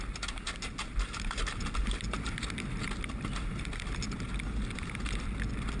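A horse's hoofbeats as it goes along gravel and then onto turf, with many small clicks and clatters over a low, steady rumble, heard from a camera riding on the horse.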